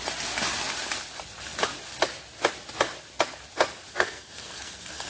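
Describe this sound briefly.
Crackling, rustling handling of bamboo.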